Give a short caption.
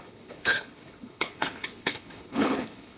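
Chopsticks clicking and tapping on ceramic plates and bowls as food is picked up, scattered light clinks throughout.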